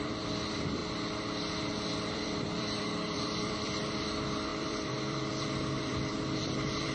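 Steady machinery hum with several held tones, a lower tone joining about four and a half seconds in.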